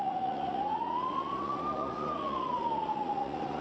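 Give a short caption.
Ambulance siren wailing.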